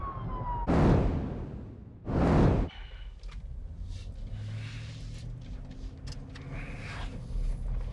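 Emergency vehicle siren wailing, its pitch falling as it winds down and stops about half a second in. Two loud rushing noises follow about a second apart, then a low steady vehicle cabin hum with a few light clicks.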